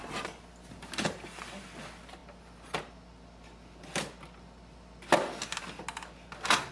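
Plastic clicks and knocks from an Epson WorkForce Pro WF-3820's paper cassette as its guides are slid, paper is laid in, and the tray is pushed back into the printer. The sharpest knocks come in the second half, as the cassette goes home.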